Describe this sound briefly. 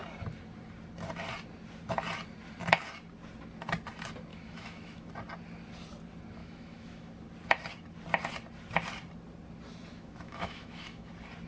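Knife cutting vegetables on a cutting board: irregular sharp chops mixed with slicing strokes. A steady low hum runs underneath.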